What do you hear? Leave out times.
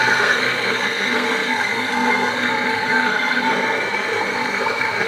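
Motor-driven biogas slurry mixer running steadily: a constant mechanical hum and whine over the sound of its rotating shaft churning the slurry in the tank.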